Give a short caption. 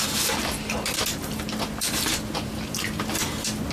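Close-miked eating sounds: chewing with many small, irregular wet clicks and crackles, as chopsticks pick at a grilled mackerel fillet on aluminium foil.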